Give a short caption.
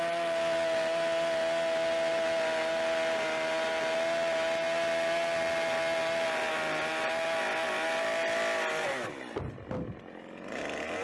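Gas chainsaw cutting through the logs of a log-cabin wall at full throttle.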